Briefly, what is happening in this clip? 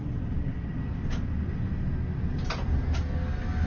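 Siemens Combino tram running on its rails.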